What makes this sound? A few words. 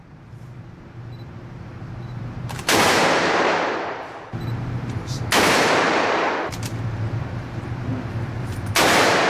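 handgun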